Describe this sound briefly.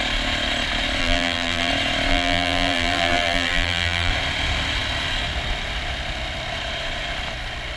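Yamaha dirt bike's engine running as the bike is ridden along a dirt track, its pitch rising and falling with the throttle, over a steady low rumble.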